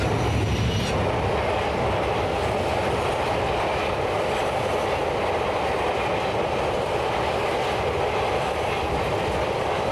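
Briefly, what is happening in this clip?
Class 56 diesel locomotive passing close.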